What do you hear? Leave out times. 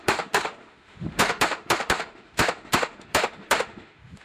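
Pistol fired rapidly, a long string of sharp shots mostly in quick pairs.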